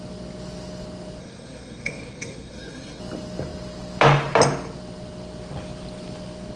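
Two sharp clinks of hard objects knocking together, a third of a second apart, with a few faint ticks a second or two before them, over a faint steady hum.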